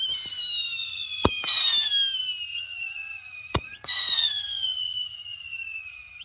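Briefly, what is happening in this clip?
Whistling fireworks cake firing its shots.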